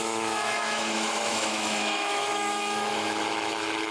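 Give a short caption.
Devil 420 radio-controlled helicopter flying 3D aerobatics: a loud, steady whine of its motor and spinning rotor blades. The pitch wavers up and down with the manoeuvres, over a rushing hiss of air.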